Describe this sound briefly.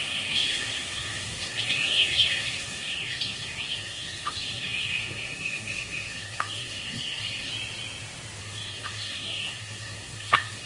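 Wild turkey gobbling over a chorus of songbirds chirping and singing.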